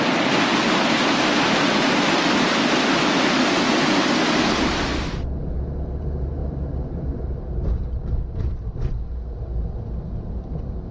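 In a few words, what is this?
rushing water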